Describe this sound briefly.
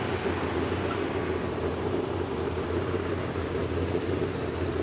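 Steady low engine drone that starts suddenly and holds evenly.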